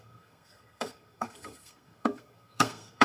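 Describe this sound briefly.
Steel spoon clinking and scraping against a stainless steel plate while stirring idli podi powder.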